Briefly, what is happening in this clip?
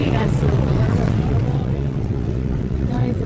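Airliner cabin noise: a steady low hum.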